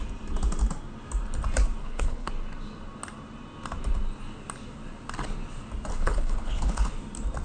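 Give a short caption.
Computer keyboard keystrokes and mouse clicks, irregular and scattered, as text is selected and pasted in a document.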